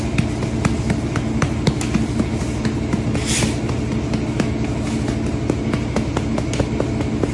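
A hand patting a miniature dachshund's back in light, uneven pats, about three or four a second, to bring up a burp after feeding. A brief rustle comes about three and a half seconds in.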